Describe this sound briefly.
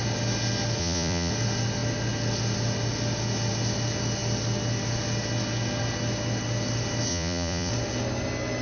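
Wood lathe motor running with sandpaper held against a spinning wooden pen blank: a steady hum with a loud hiss of sanding.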